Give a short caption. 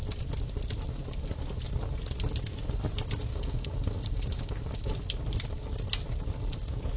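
Hearth fire crackling, with irregular small pops and snaps over a steady low rumble.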